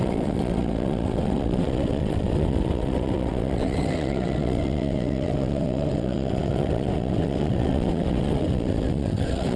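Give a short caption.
Racing go-kart's small engine running hard at full throttle, its pitch falling and rising again and again through about one lap of corners, heard close from the driver's helmet camera.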